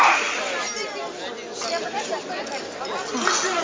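Low, indistinct chatter of background voices in a restaurant, with no single voice standing out.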